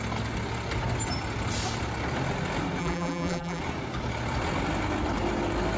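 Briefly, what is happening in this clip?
Mack LEU garbage truck's diesel engine revving hard to drive the hydraulics of a McNeilus side-loader arm as it lifts and dumps carts.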